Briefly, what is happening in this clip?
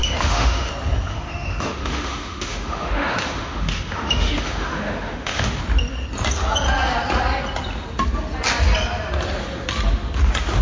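Badminton play in a large sports hall: sharp, irregular racket strikes on the shuttlecock and players' footsteps on the wooden court floor, among people's voices.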